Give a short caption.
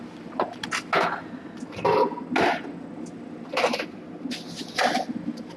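Irregular knocks and clatter of a utensil and pieces of fatty beef going into a frying pan, with little sizzle because the pan is not yet hot.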